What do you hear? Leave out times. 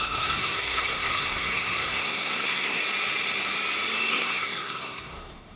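Electric countertop blender with a glass jar chopping pineapple chunks. A few light clicks come first.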